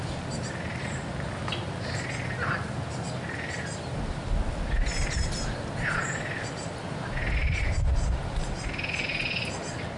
loading... - Bird crows and frogs at the Jerusalem Botanical Gardens
מחוז ירושלים, ישראל, 30 April